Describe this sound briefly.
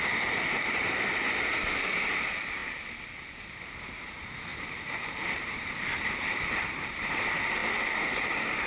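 Snowboard sliding and carving down a groomed snow run: a steady scraping hiss of the board's edges on the snow, swelling and fading through the turns, with wind rushing over the camera microphone.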